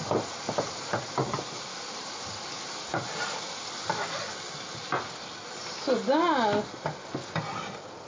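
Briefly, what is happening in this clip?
Minced beef frying in a pan with a steady sizzle, a spatula clacking and scraping against the pan as it is stirred.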